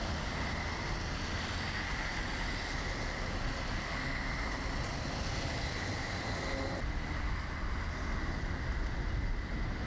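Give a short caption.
Wet-street city traffic and tram noise. It changes abruptly several times as the scene cuts.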